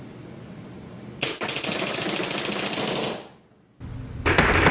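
Magazine-fed Tiberius Arms T15 paintball marker firing First Strike rounds in full auto, a fast stream of shots at about 13 a second. One burst of about two seconds starts one and a half seconds in, and a second burst starts near the end.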